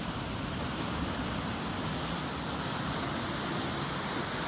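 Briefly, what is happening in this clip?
Ocean surf, with waves breaking and whitewater washing in, swelling louder several times. Wind rumbles on the microphone underneath.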